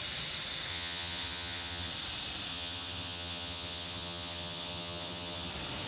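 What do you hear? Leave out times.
Panavia Tornado jets taxiing, their twin RB199 turbofans at low power giving a steady high-pitched whine over a hiss.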